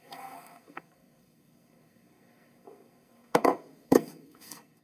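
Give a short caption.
Handling noise of an aerosol air duster can.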